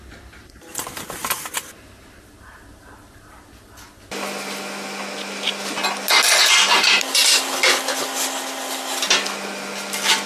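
Metal pieces clanking and clattering against each other, loudest in a burst about halfway through, over a steady hum that starts suddenly about four seconds in and briefly rises in pitch.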